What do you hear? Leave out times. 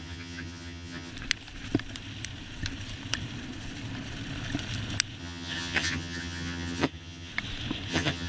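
Mountain bike descending fast on a dirt trail: tyres rumbling over the ground, with frequent knocks and rattles of the bike over bumps.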